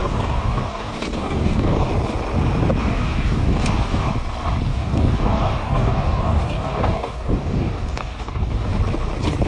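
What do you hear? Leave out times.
Mountain bike descending a rough dirt trail.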